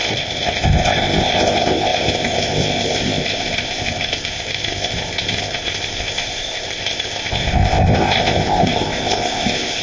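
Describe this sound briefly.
Scuba diver's regulator underwater.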